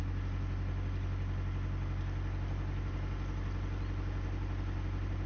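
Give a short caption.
Narrowboat's diesel engine running steadily at cruising speed, a constant low throb.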